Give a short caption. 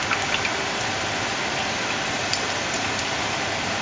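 Buñuelo dough frying in a skillet of hot oil: a steady sizzling hiss with a few sharp crackles now and then.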